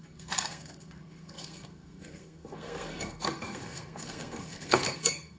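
Crinkling and rustling of a food packet with a few sharp snaps, as ingredients are added to a glass bowl.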